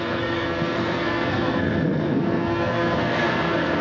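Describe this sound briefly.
Machinery of the Liebherr P995 backhoe dredger running steadily, with whining tones that shift in pitch as the boom swings.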